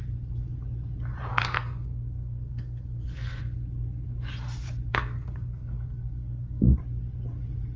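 Hands taking a 9mm carbine apart: short scrapes and clicks of its metal and polymer parts as the recoil spring assembly and bolt section are drawn out, with a dull knock about three-quarters of the way through.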